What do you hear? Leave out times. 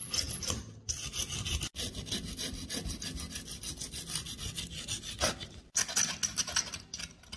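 Steel pick scraping thick, crusty rust off the frame of a rusted Tokarev TT-33 pistol: a continuous run of short, gritty scrapes that stops briefly a few times.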